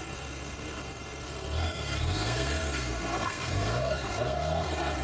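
Off-road 4x4 vehicle's engine revving repeatedly, its pitch rising and falling several times from about one and a half seconds in over a steady low drone. A steady high-pitched whine runs underneath.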